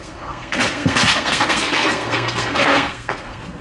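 Objects being handled and moved about on a kitchen counter: irregular rustling and light knocks, with one sharper clack near the end.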